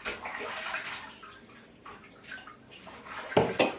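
A rush of running water for about a second, fading out, then two loud knocks near the end.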